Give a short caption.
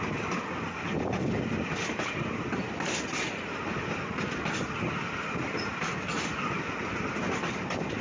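Railroad passenger car rolling along the track, a steady rumble with frequent clacks from the wheels over the rails.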